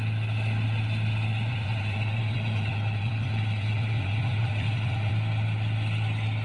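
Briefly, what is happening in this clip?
New Holland 1545 combine harvester running under load while cutting and threshing rice: a loud, steady drone of engine and threshing machinery over a strong, constant low hum.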